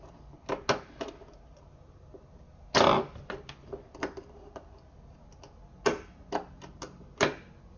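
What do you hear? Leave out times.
Irregular clicks and knocks of spring-loaded alligator-style test clips and a plastic-cased circuit breaker being handled, set down on a wooden desk, and clipped onto the breaker's metal studs.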